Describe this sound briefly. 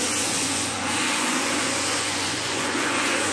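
Single-disc rotary floor scrubber running steadily with a low motor hum as its brush scrubs a soapy, wet rug.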